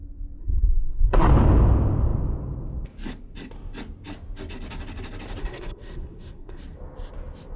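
A deep hit that swells and fades over a second or so, then a run of short, dry scratching strokes, rasping and rubbing, with a longer continuous scrape in the middle.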